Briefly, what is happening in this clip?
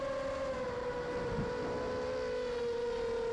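Multirotor FPV drone's electric motors and propellers whining steadily, several close pitches beating against each other, heard close from the onboard camera.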